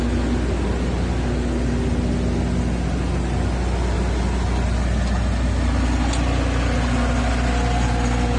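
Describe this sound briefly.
Diesel generator set running steadily: a constant low engine drone with a hum.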